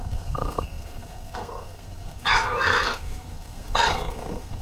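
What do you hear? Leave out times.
Domestic cat purring.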